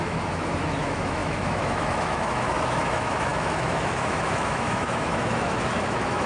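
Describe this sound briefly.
Diesel engines of a slow convoy of Mercedes-Benz fire engines running steadily as the trucks pass one after another, with tyre and road noise.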